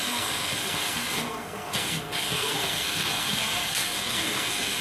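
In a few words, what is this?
robot motor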